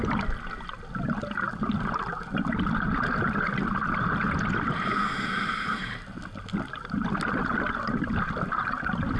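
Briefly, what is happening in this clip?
Scuba diver's regulator breathing underwater, heard through the camera's waterproof housing.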